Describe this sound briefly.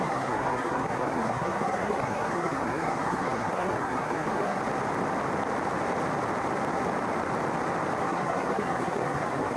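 Rotax 912UL flat-four engine and propeller of a Kolb MK3 ultralight droning steadily in flight, under a heavy rush of air noise.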